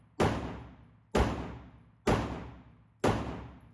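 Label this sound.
pistol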